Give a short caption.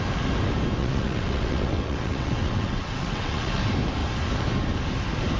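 Steady road noise of a car driving on a wet road in the rain: an even hiss of tyres and rain over a low road rumble.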